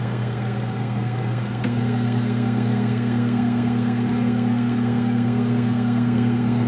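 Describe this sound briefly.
Over-the-range microwave oven running with a steady hum.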